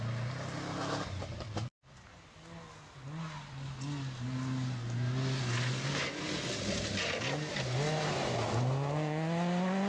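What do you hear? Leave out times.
Subaru Impreza rally car's flat-four engine revving hard through a gravel corner, the pitch rising and falling with the throttle.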